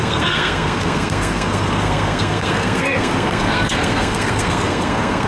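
Players' short shouts and calls during a small-sided football game, with a few sharp knocks of the ball being kicked, over a steady background hiss and hum.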